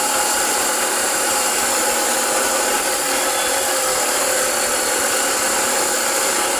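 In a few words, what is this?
cutoff saw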